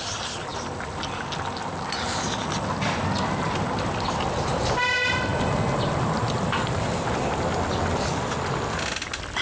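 A vehicle passing with a steady rumble that swells and fades, and a single short horn toot about four and a half seconds in.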